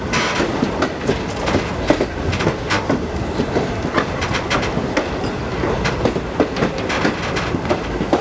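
Passenger car of a moving steam-hauled train rolling along the track, its wheels clattering steadily with many irregular sharp clicks and knocks over the rails.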